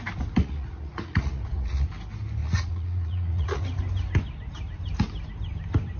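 Basketball bouncing on a concrete driveway: a handful of sharp thumps spaced about a second apart, over a steady low rumble that comes in about two and a half seconds in.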